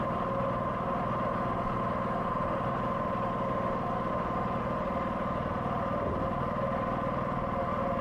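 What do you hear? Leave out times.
An engine running steadily at an even speed, a constant hum that holds one pitch throughout.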